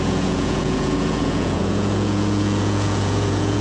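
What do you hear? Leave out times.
Commercial lawn mower's engine running steadily while mowing, heard close up from a mount on the machine, its pitch wavering slightly.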